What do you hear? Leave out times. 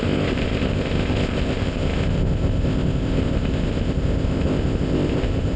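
BMW F650GS motorcycle running steadily under way, recorded on the moving bike, with engine and wind noise blending into a dense steady rumble.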